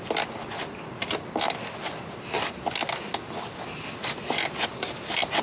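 Scattered light clicks and taps of hands working an air line loose from its fitting.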